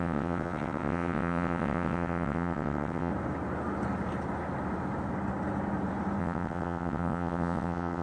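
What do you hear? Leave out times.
Small motorboat's engine running steadily as it crosses the bay: a constant hum over a wash of outdoor noise.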